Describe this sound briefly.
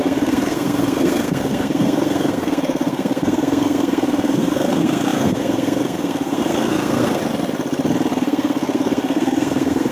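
KTM 350 EXC-F dirt bike's single-cylinder four-stroke engine running steadily at low trail speed.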